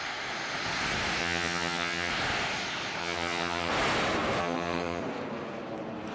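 Large Thai bang fai saen rocket firing off its launch tower: a sudden, loud rushing roar of burning propellant. A tone sweeps downward about three and a half seconds in, then the roar fades as the rocket climbs away.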